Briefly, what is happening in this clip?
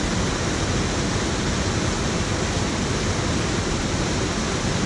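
Water pouring over a low weir into a pool, a steady, unbroken rushing.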